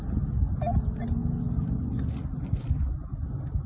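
Wind buffeting the microphone on an exposed mountaintop, a low, uneven rumble with a few faint ticks.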